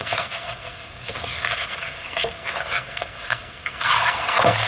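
Pages of a large hardback art book being turned and pressed flat by hand: soft paper rustles and light taps, then a louder sweep of a page near the end finishing in a sharp thump as it lands.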